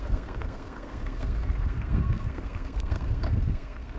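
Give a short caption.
Wind buffeting the microphone while riding a bicycle over a gravel dirt track, with scattered clicks and rattles from the tyres and the bike.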